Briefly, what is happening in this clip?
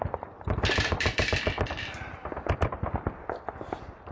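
Rapid bursts of automatic gunfire, shots fired in quick runs.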